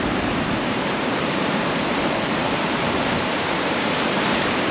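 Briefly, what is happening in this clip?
Steady wash of ocean surf breaking on a sandy beach, an even rushing noise with no distinct single waves standing out.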